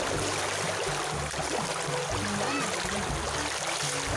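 Shallow river water splashing and rushing as several people wade and lunge through it, a faint, even wash of water noise.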